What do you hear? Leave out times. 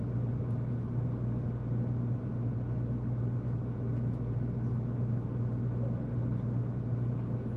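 Steady running noise inside a motor car of a 300 series Shinkansen travelling at an even speed: a low rumble with a faint steady high tone above it.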